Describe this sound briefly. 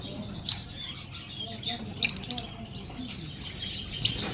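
Many caged pet birds, among them cockatiels and lovebirds, chirping and twittering at once.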